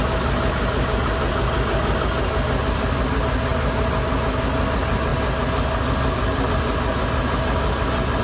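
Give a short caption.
GM 8.1 Vortec V8 idling steadily on one bank of cylinders, the other bank's ignition coils unplugged. Its valve cover is off, so the rocker arms work in the open.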